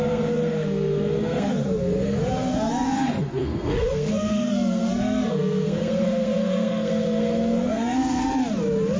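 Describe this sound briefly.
FPV racing quadcopter's brushless motors and propellers whining in flight, the pitch rising and falling as the throttle changes.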